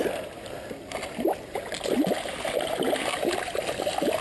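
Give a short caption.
A hooked trout splashing and thrashing at the surface close to the bank, with irregular plops, sloshing and gurgling of the water as it is played in.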